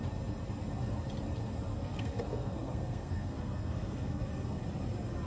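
Steady low rumble and hiss of background noise in a supermarket aisle, with a few faint clicks near the middle.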